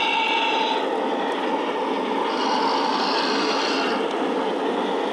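Lionel FA-2/FB-2 O-gauge model diesel locomotives running: a steady diesel engine sound from the onboard sound system, over the running noise of the wheels on the track. A higher hiss comes in for about a second and a half midway.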